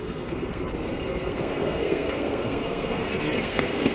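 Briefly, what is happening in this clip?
Model train running along the track past close by, a steady rolling sound of wheels on rail that grows slowly louder as it approaches.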